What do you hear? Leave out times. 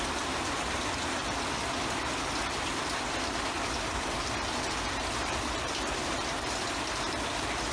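Heavy rain pouring steadily on a garden, deck and plant pots.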